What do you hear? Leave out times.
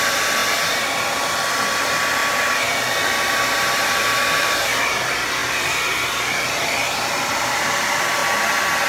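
Handheld hair dryer blowing steadily, pushing wet acrylic paint across a canvas, with a thin steady whine under the rush of air. The hiss shifts in tone as the dryer is swept about over the canvas.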